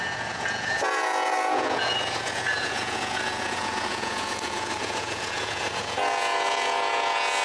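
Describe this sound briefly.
Norfolk Southern EMD SD70ACe locomotive sounding its horn.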